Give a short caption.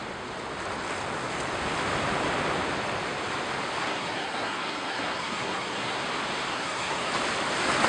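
Mediterranean surf washing onto a sandy beach: a steady rush of water that swells louder a few times as bigger waves break.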